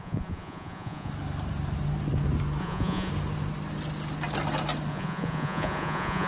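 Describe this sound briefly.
ADL Enviro 200 single-deck bus pulling in to a stop.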